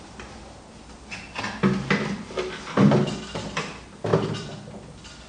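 Plastic motorcycle tank cover and seat unit being knocked and set down onto the frame: three or four short clunks and scrapes, about a second apart.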